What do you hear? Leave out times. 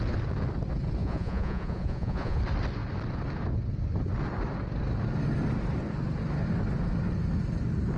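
Racing kart engine running steadily at low speed, heard from the driver's seat, with other karts' engines close by.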